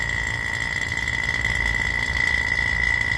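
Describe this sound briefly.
AC vacuum pump running steadily, evacuating the air-conditioning system down into vacuum, with a constant high-pitched tone over a low hum.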